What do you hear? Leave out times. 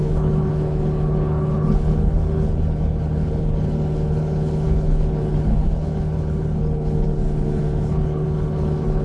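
Engine of a land-clearing machine running steadily under load, with higher tones that come and go.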